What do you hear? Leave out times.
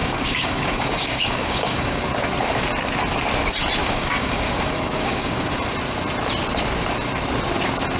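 Small birds at a feeder: faint, scattered short chirps and occasional wing flutters.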